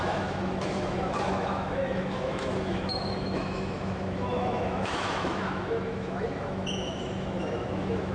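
Badminton rally in a large hall: sharp cracks of rackets hitting the shuttlecock, several in the first few seconds and a louder one about five seconds in, with brief high squeaks of shoes on the wooden court floor.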